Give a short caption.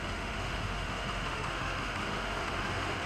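Ford 6.0 L Power Stroke turbo-diesel V8 of a 2006 F-250 idling steadily, gradually growing louder.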